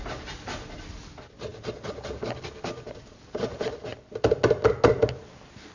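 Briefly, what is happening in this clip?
Lemon rind being zested on a fine grater over the blender jar, with quick scraping strokes in two spells.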